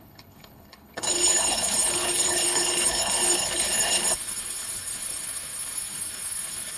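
A clock ticking faintly, then an alarm clock ringing loudly for about three seconds before it stops abruptly. A steady hiss of water running from a tap follows.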